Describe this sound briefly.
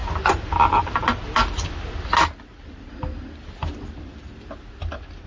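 Scattered clicks and knocks of a ZX Spectrum Next's circuit boards, ribbon cables and plastic case being handled during reassembly.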